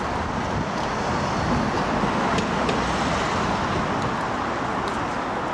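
Steady road traffic noise from cars passing, swelling slightly in the middle, with a few faint clicks.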